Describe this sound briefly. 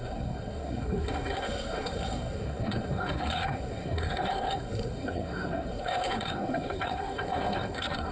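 A yacht's headsail being rolled in on its roller furler.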